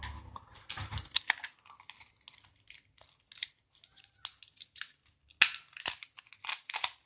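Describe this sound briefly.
Crinkling of a small plastic zip-lock packet being handled and opened.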